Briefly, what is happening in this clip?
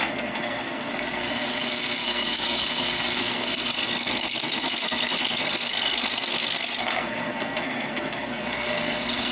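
Wood lathe running while a bowl gouge cuts into a spinning glued-up hardwood blank: continuous scraping cutting noise over the lathe motor's steady hum.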